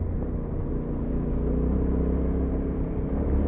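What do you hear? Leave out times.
Yamaha Ténéré 700 parallel-twin engine with an aftermarket high exhaust pulling the bike up a gravel track, its note wavering and rising briefly with the throttle.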